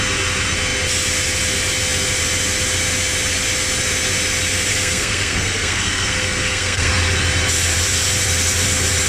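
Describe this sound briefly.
Air-fed blast gun in a media blasting cabinet hissing as it blasts a part.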